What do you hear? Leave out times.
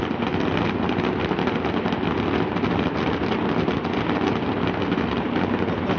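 A large fireworks display: a dense, continuous run of overlapping bangs and crackles.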